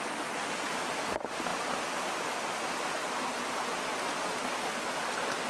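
Shallow rocky stream running steadily over stones, with a single sharp knock about a second in.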